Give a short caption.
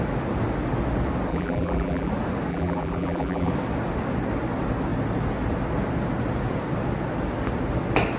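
A steady high-pitched trill or whine over a low hiss, with a few soft knocks and taps from handling the cake work.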